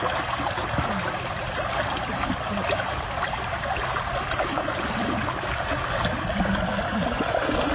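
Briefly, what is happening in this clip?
Shallow stream of water flowing steadily.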